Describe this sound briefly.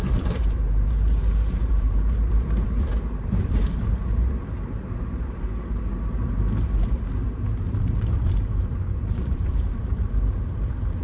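Engine and tyre noise of a car driving, heard inside the cabin as a steady low rumble.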